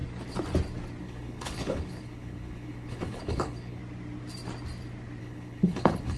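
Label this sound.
cat toy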